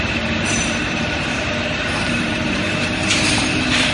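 Steady hum and rumble of machinery running, with a short click about three seconds in.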